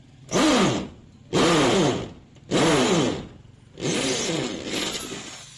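Handheld electric drill run in four loud bursts as it drills, the motor pitch swinging with each squeeze of the trigger. The last burst is longer and tails off.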